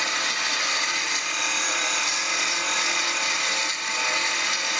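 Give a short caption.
A few light taps and a short squeak of a marker and steel ruler on a cork pad.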